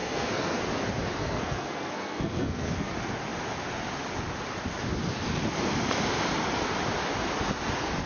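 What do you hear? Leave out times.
Ocean surf breaking and washing in below, mixed with wind buffeting the microphone; the wash swells louder a few times as waves come in.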